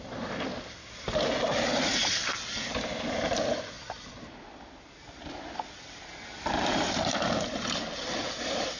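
Mountain bike tyres rolling and scraping over a loose dirt trail as a rider goes past, in two rushes: one about a second in, and another about seven seconds in.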